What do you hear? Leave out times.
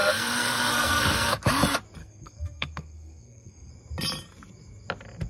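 Black & Decker cordless drill, running on its newly fitted LiFePO4 battery pack, drilling holes through a thin sheet.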